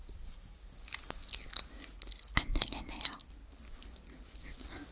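Close-miked mouth sounds of chewing crunchy sweets: a run of sharp, crisp crunches from about a second in, thinning out to softer chewing near the end.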